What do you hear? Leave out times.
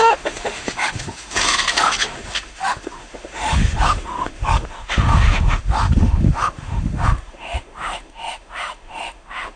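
A rooster and a Muscovy drake fighting.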